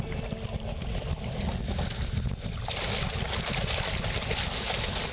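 Wind buffeting the microphone with a steady low rumble, and from about two and a half seconds in, water splashing as a Chesapeake Bay Retriever wades through the shallows right beside the boat.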